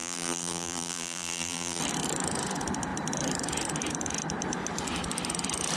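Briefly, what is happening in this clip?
Ultralight spinning reel being cranked, its gears ticking in a fast, steady run.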